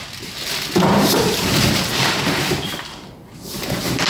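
Cardboard box flaps and packaging rustling and scraping in irregular bursts, loudest about a second in, as a person pushes up out of a large cardboard shipping box.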